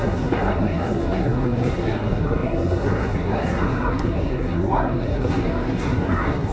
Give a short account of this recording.
the restourant Milky Way is arranged at Vilnius TV tower in 165 meters height. It has a slowly spinning floor, so visitors can observe a panorama of the city. Cracking sounds comes from floor spinning